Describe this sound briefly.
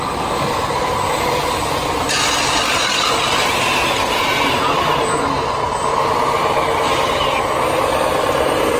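Radio-controlled scale Komatsu wheel loaders working in sand.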